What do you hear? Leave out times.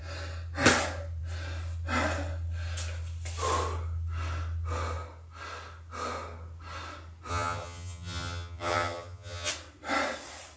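A man breathing hard and fast, catching his breath between sets of burpees.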